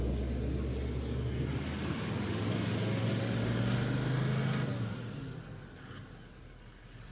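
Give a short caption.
Toyota LandCruiser 70-series 4WD engine running as the vehicle crawls through a muddy, water-filled rut, with water sloshing around the tyres.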